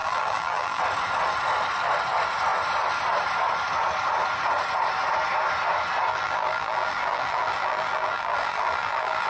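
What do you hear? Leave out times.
HO scale model freight cars and a diesel locomotive rolling along the track.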